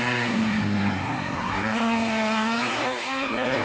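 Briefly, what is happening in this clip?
Holden Commodore wagon's engine held at high revs during a burnout, rear tyres spinning and squealing on the bitumen with a hiss.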